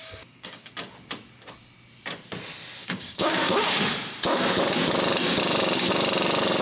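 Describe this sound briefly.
Pneumatic impact wrench running down the new U-bolt nuts that clamp the rear axle, lift block and leaf spring together.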